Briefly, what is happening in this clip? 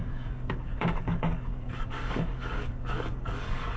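Gloved hands tipping and scraping clumpy oil-coated baking soda out of a plastic mixing bowl onto a metal baking tray.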